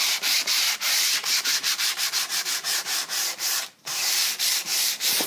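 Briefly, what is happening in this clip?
Sandpaper rubbed by hand over a painted, stained and waxed wooden drawer, distressing the finish. It goes in runs of rapid back-and-forth scratchy strokes, broken by several short pauses.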